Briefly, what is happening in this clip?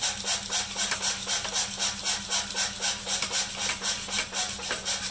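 Power hammer forging a red-hot steel block.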